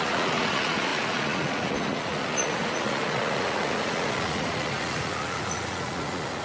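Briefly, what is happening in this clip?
Road traffic and the bus's own engine heard from the open top deck of a double-decker sightseeing bus.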